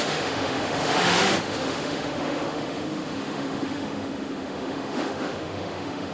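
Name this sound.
race car engines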